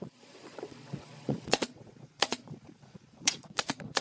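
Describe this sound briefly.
Brad nailer driving brads into pine panels.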